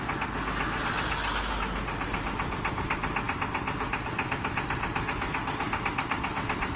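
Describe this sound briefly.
Diesel engine of a four-wheel boom lift running steadily with a fast, even pulse, powering the hydraulics as the boom raises and swings the work basket.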